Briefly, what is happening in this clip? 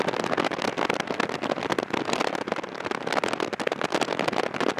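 Steady tyre noise of a car driving on a gravel road, a rushing sound with a fine, continuous crackle of gravel under the tyres.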